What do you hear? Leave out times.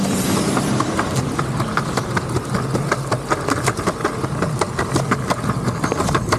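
Longboard wheels rolling steadily over a concrete sidewalk, a low continuous rumble with frequent clicks as the wheels cross the seams in the pavement.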